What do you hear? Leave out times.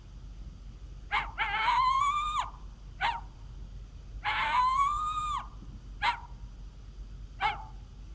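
Triple-reed diaphragm coyote howler call blown in imitation of coyote vocalizations.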